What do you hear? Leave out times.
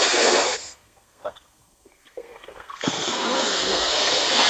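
Surf washing on a beach: two swells of rushing noise.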